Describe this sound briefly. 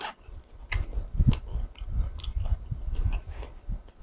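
Close-miked chewing of crispy chicharon bulaklak (deep-fried pork mesentery), with many sharp crackling crunches over steady mouth sounds.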